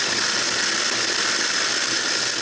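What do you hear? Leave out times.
Plastic biscuit wrappers crinkling and clicking as they are torn open, with the odd knock of biscuits dropped into a plastic chopper bowl.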